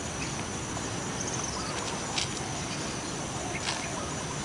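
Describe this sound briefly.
Steady outdoor background hiss with a thin, constant high insect-like whine.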